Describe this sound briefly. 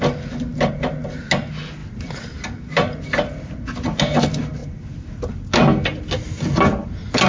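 Steel wrench working a seized fitting: irregular metallic clicks and clinks of tool on metal.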